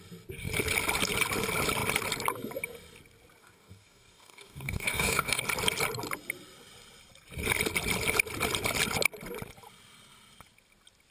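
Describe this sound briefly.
Scuba diver breathing through a regulator underwater.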